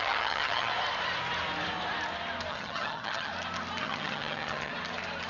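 Studio audience laughing, over a steady low hum.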